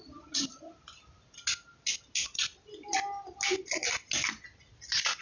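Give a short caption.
Young jengkol pods being pried and peeled open by hand, with chewing: a string of sharp clicks and cracks.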